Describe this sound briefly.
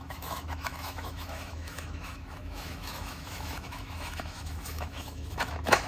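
Handling noise: gloved hands rubbing and gripping the plastic body of a handheld vacuum and cardboard boxes, with irregular rustling and a few sharp clicks and knocks.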